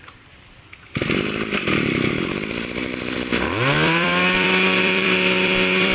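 Small two-stroke Mitsubishi brush cutter engine starting up about a second in and idling. About three and a half seconds in it is throttled up, its pitch rising, and it holds steady at high revs.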